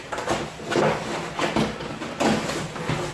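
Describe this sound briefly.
Long cardboard box being opened by hand: several short scrapes and rubs of cardboard as the lid slides off and the flaps are folded open.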